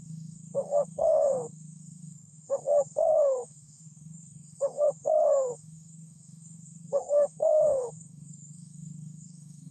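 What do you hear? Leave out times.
Spotted dove (terkukur) giving its loud territorial coo over and over.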